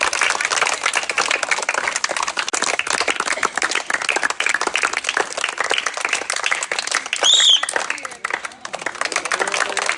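A crowd of children and a man clapping fast and steadily, with a short shrill high-pitched tone about seven and a half seconds in; the clapping thins out briefly about a second later, then picks up again.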